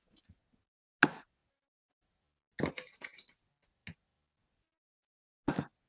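Scattered computer keyboard keystrokes and mouse clicks, with a quick run of several keystrokes about two and a half seconds in and a single click near the end.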